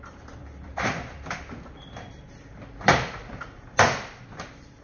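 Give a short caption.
Plastic outer ring of a Samsung 360 ceiling cassette being slid around its mount by hand: a string of knocks and clicks.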